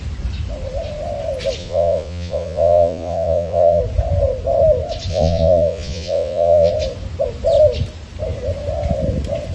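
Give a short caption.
Spotted doves cooing, one low coo after another with hardly a pause.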